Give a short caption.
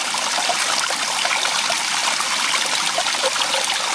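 A small stream spilling over rocks in a little cascade: a steady, even rush and splash of running water, bright and hissy rather than deep.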